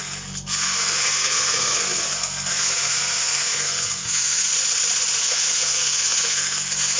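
Electric mixer with a wire whisk running steadily, beating eggs and oil in a stainless steel bowl, with a brief dip about half a second in.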